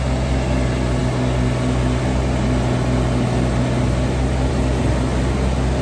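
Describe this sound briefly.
JCB 16C-1 mini excavator's diesel engine running steadily while the boom and bucket are worked hydraulically.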